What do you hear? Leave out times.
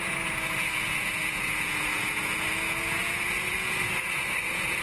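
Onboard sound of a 2007 Honda CBR600RR inline-four at racing speed, mostly buried under a steady rush of wind on the camera, with a faint engine note that rises and falls as the throttle changes.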